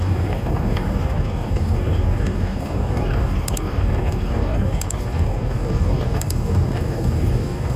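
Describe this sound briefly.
Steady low rumble of a truck's engine and road noise heard inside the cab while cruising at highway speed.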